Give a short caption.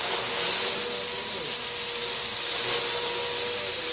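Bissell Helix Turbo upright vacuum running with a steady motor whine while sucking up confetti from carpet. A crunchy, crackling hiss of debris rattling up into the machine swells and fades as the vacuum is pushed into the pile and pulled back.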